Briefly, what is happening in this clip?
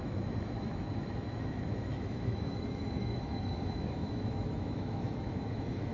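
Edinburgh tram, a CAF Urbos 3 articulated tram, passing close by at low speed on curved street track: a steady running noise of steel wheels on rail.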